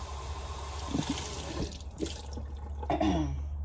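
Kitchen tap running into the sink as baby bottles are rinsed, an even hiss of water with a few light knocks of the bottles.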